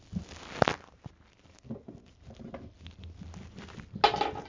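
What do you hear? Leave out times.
Handling noise: scattered rustling and crinkling.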